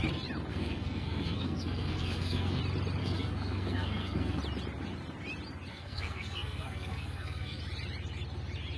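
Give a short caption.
Many small birds chirping, with short high chirps overlapping throughout.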